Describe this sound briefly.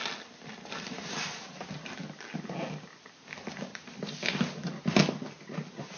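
Paper rustling and creasing in irregular bursts as a printed paper cut-out is folded into a miniature microwave by hand, with fingers pressing and sliding against a cardboard box surface.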